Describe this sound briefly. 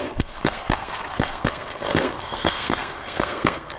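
Figure skate blades on ice: rapid sharp clicks and taps, with a few longer scraping swishes.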